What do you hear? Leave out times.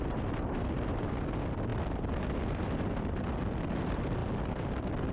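Steady wind rumble buffeting the microphone of a GoPro worn by the rider of a moving motor scooter, with the scooter's running and road noise mixed underneath.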